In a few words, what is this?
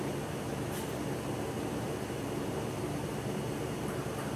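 air conditioner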